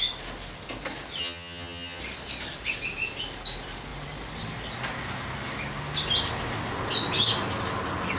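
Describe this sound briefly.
Caged parakeets and cockatiels chirping: many short, high chirps at irregular intervals.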